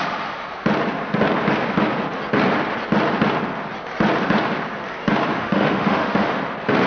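Sharp, uneven drum beats, about one to two a second, each ringing on in the reverberant sports hall.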